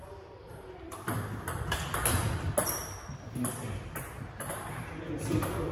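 Table tennis rally: the celluloid-type ball bouncing on the table and struck back and forth by rubber-faced bats, a quick series of sharp clicks about every half second from about a second in.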